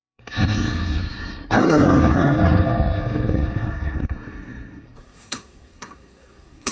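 A loud, rough animal growl or roar that starts just under half a second in, grows louder about one and a half seconds in and fades about four and a half seconds in, followed by a few sharp clicks.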